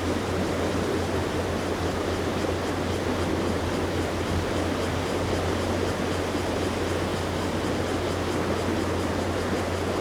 新福里, Guanshan Township - Cicadas and Stream
Cicadas sound, Traffic Sound, Stream, Very hot weather
Zoom H2n MS+ XY